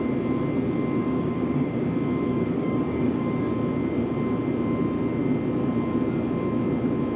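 Steady engine and airflow noise inside the cabin of an Airbus A321 jet airliner in flight: a dense, even rush with a faint steady whine on top.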